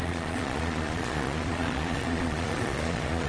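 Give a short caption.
MTR Tsuen Wan Line electric metro train moving alongside the underground platform. It makes a steady, loud rumble.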